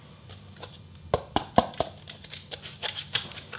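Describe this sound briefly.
A petri dish and a disc of ice knocking, clicking and scraping on a metal baking tray as the frozen salt-water samples are turned out and worked by hand, the rock-salt one frozen solid.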